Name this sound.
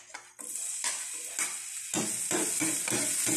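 frying garlic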